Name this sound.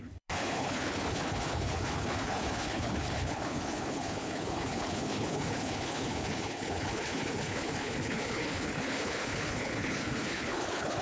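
stream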